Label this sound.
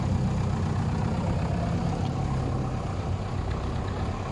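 vehicle engine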